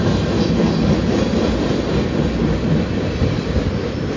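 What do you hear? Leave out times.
Freight train flatcars rolling past on steel wheels.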